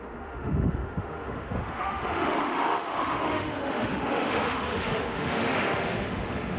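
Blue Angels F/A-18 Super Hornet jets passing overhead in formation: a jet roar that builds from about one and a half seconds in and stays loud. A short low thump comes about half a second in.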